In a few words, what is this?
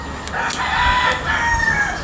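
rooster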